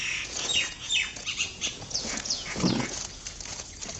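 Cardboard carton flaps being pulled open and the plastic wrapping inside handled: rustling and scraping, with short high falling squeaks or chirps scattered throughout and a heavier rustle about three seconds in.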